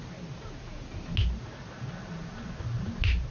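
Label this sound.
diamond painting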